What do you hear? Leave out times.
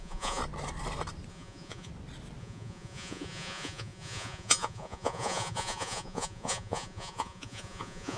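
Camp gear being handled: irregular scraping, rustling and clinking, broken by a few sharp clicks.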